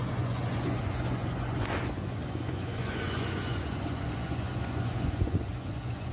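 Engine of a truck-mounted microsurfacing machine running steadily as it lays slurry, a continuous low drone.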